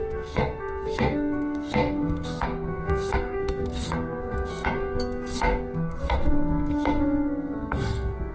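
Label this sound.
knife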